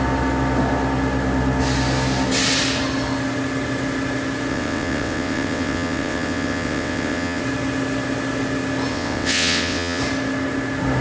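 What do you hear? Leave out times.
Matsuura MC-800VFDC twin-spindle CNC machining center running a cycle.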